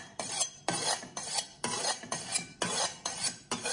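A dull Chinese cleaver being sharpened on the unglazed foot ring of an upturned ceramic plate: quick back-and-forth scraping strokes of steel on ceramic, about three a second.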